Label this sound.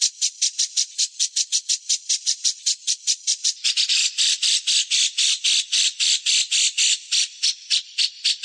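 songbird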